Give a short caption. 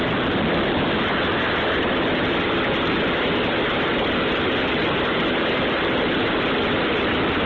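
Piston engine and propeller of a single-engine high-wing light airplane running steadily in flight, heard from inside the cabin as loud, even engine and propeller noise.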